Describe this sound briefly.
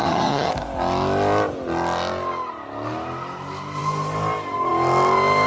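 Dodge Challenger spinning donuts: the engine revs up and falls back in repeated swells while the rear tyres spin and squeal.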